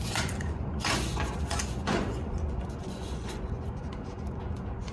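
Sharp clicks and short scrapes of hand tools being handled on a steel fabrication table while marking out a template, the loudest click about a second in. A low steady shop hum runs underneath.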